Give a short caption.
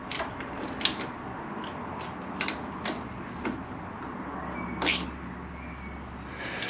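Scattered small clicks and taps of a hand tool tightening the two clamp screws of a motorcycle clutch master cylinder on the handlebar, done alternately to pull the clamp down evenly.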